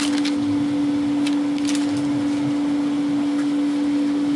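A steady hum running at one even pitch, with a brief crinkle of a foil card-pack wrapper right at the start and a couple of faint ticks about one and a half seconds in.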